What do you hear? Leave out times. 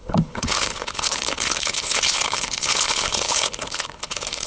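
Foil-lined ice cream bar wrappers crinkling and tearing as they are pulled open by hand, in bursts with short pauses between them.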